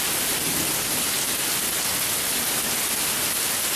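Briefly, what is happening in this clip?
Steady rain hissing through a thunderstorm, with low thunder rumbling.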